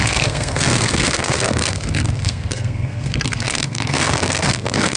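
Plastic instant-noodle packet crinkling and crackling as it is handled and turned over in the hands.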